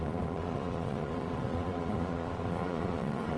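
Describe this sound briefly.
A 169 series electric train heard from inside the car while running at speed: a steady rumble of wheels on rail, with a faint steady hum over it.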